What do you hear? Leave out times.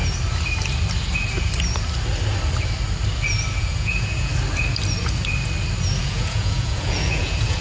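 A long-tailed macaque chewing ripe mango close to the microphone, over a steady low rumble. Short high chirps repeat now and then in the background.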